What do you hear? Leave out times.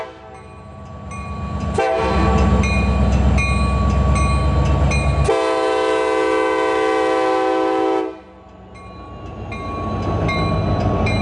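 Union Pacific diesel freight locomotives, led by an SD70ACe, approaching with the air horn sounding three long blasts.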